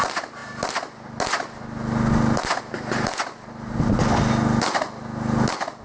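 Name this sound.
pistol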